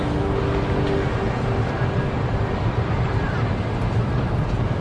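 City street traffic: a steady low rumble, with a passing vehicle's engine hum that fades out in the first second or so.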